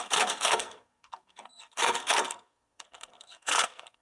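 Cordless impact driver rattling in three short bursts as it runs down the rear main seal retainer bolts.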